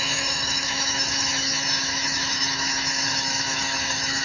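Handheld rotary tool running at a steady speed, its bit grinding the edge of a metal mounting bracket to trim it.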